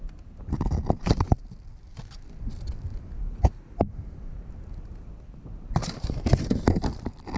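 Camera rubbing and knocking against sooty brick and stone inside a chimney flue: irregular scrapes, crunches and clicks, busiest about half a second in and again from about five and a half seconds in.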